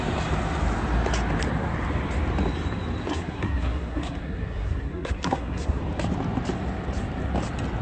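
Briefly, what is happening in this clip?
Road traffic: a steady low rumble of passing vehicles.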